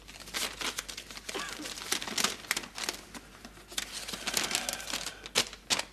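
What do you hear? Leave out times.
A paper envelope being torn open and the letter inside pulled out and unfolded: irregular crinkling and rustling of paper.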